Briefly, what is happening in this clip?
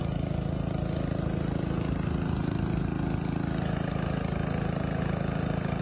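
An engine running steadily at an even speed: a constant, unchanging drone.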